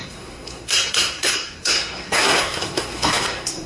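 Sharp, irregular clicks and clacks from a folding exercise bike being ridden and handled: four close together about a second in, then a short rattle and a few lighter clicks.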